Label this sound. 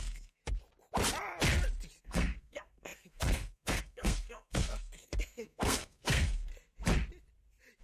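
handling thumps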